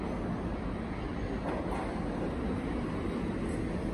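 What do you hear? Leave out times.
New York City subway train running into the station along the platform: a loud, steady rumble of steel wheels on the rails.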